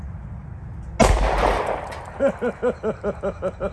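A single loud, sharp .45 ACP pistol shot from a Heizer PKO-45 about a second in, ringing out for about half a second. About a second after it, a fast, even run of short pitched pulses, about five a second, starts and keeps going.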